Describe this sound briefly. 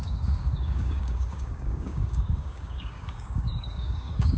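Footsteps and rustling as someone pushes through dry undergrowth.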